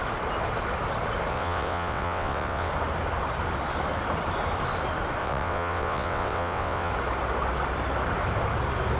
altenberg, märchenwaldweg: eifgenbach - the city, the country & me: eifgen creek
the city, the country & me: may 6, 2011
Odenthal, Germany, 6 May 2011, 17:16